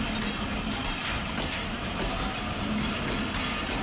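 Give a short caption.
Pakistan Railways passenger coaches rolling past at close range as the train pulls out. Their wheels click irregularly over the rail joints above a steady, loud rumble.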